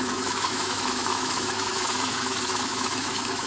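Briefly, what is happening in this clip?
Secure LD-26M banknote counter running, a steady whir of worn notes being fed and flicked through its rollers.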